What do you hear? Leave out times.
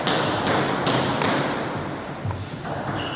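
Table tennis ball clicking.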